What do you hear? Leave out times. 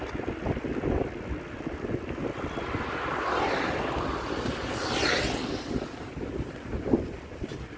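Wind rushing over the microphone as the camera moves along a street, over a steady rumble of road and traffic noise, with a few brief louder swells.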